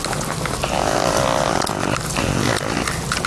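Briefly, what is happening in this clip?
Broth boiling in a clay hot pot.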